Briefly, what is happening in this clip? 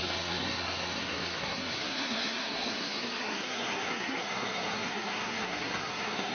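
Water gushing from a concrete dam outlet and crashing into the churning channel below: a loud, steady rush.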